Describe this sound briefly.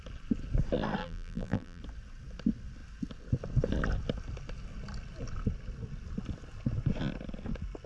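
Muffled underwater sound picked up through an action camera's housing.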